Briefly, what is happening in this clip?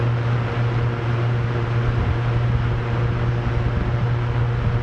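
Drone propellers spinning at a steady speed, a constant low hum with a few fainter steady tones above it, over an even wind-like hiss.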